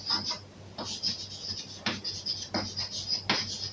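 Chalk writing on a blackboard, faint: a steady scratching with short taps and strokes as letters are formed.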